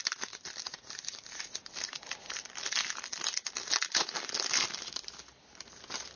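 Wrapper of an O-Pee-Chee hockey card pack crinkling and tearing as a pack is pulled from the hobby box and ripped open; the crackling dies down about five and a half seconds in.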